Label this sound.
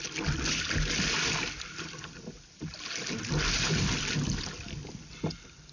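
fish splashing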